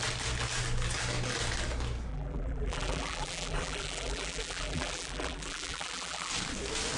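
Crinkling and crumpling of plastic trading-card pack wrappers being handled. It comes in dense, irregular rustling, with a short lull about two seconds in, and is loudest about five and a half seconds in.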